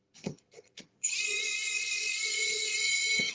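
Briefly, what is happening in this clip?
Cordless precision electric screwdriver turning small phone screws.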